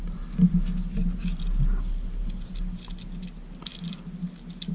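Fingers handling a tiny plastic micro-quad frame and twisting its thin brushed-motor wires: scattered small clicks and rustles, over a steady low hum.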